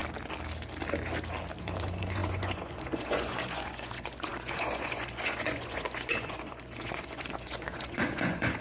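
Thick spinach-and-potato curry bubbling and squelching in a pot as a spoon stirs it, with scattered small clicks. Near the end comes a quick run of about five sharp knocks, the spoon striking the pot.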